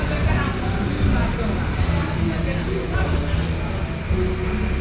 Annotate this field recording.
Activity center for the elderly in the community, Entertainment elderly, Binaural recordings, Zoom H4n+ Soundman OKM II